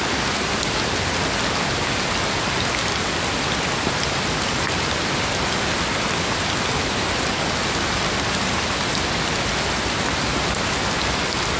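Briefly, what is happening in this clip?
Steady rain falling.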